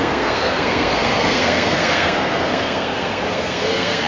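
Steady, even background noise of city street traffic.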